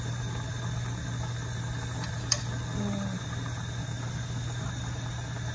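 A pot of potatoes at a rolling boil on a gas burner, a steady low hum and hiss as they parboil, with one sharp click of a fork against the pot about two seconds in.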